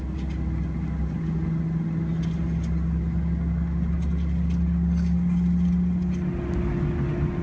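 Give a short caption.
Airbus A320 cabin noise while taxiing: a steady engine hum over a low rumble.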